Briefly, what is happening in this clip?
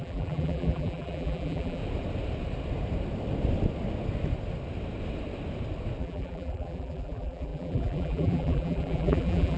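Airflow buffeting the microphone of a camera on a paraglider in flight.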